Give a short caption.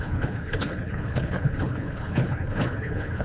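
Electric dough mixer running steadily as it kneads a wet, high-hydration bread dough.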